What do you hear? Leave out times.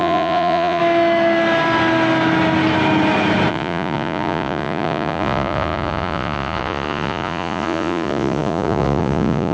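A Pierce fire engine pulling out on a code 3 run, its engine running under the siren.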